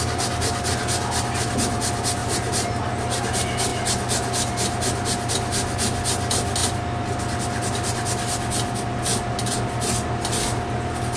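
Small hand grater rasping as a piece of food is rubbed across it in quick, even strokes, about three a second. The strokes pause briefly partway through, then resume more unevenly. A steady faint hum runs underneath.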